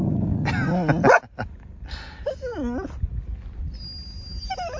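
Labradoodle whining in three short calls that slide in pitch, the first ending in a sharp, loud rise about a second in.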